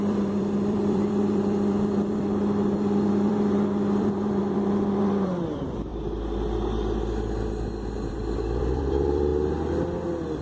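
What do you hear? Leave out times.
Truck-mounted borewell drilling rig's engine running steadily under load.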